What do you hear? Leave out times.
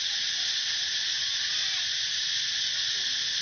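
Chorus of insects, a steady high-pitched buzzing drone that holds level throughout.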